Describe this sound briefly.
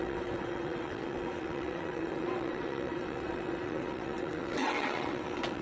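Hand work on the open cylinder head of a Caterpillar C15 diesel.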